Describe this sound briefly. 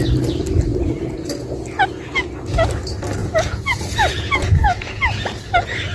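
Alexandrine parakeets giving many short, quick chirps.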